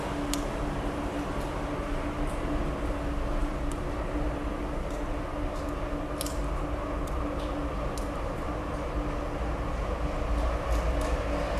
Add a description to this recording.
cyclists on Bristol to Bath trail riding through an old rail tunnel